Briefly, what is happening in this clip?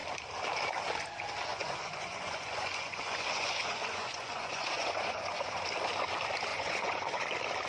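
Shallow, muddy stream water running and sloshing around plastic toy dump trucks as they are pulled through it, with scattered small knocks.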